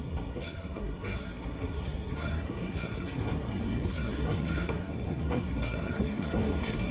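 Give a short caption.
Railroad cars of a steam train rolling past close by, steel wheels clicking over the rail joints with a steady rumble. High squeals from the wheels come and go throughout.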